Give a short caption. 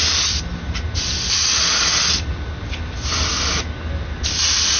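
Airbrush spraying Spectraflame paint for a filler coat.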